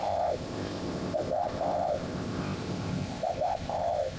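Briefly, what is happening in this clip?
Spotted dove cooing over and over, short soft notes in groups of two or three with brief pauses between phrases.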